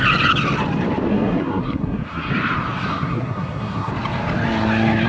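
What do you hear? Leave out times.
Drift car sliding through corners with tyres squealing, its engine revving up and down in pitch as the throttle is worked.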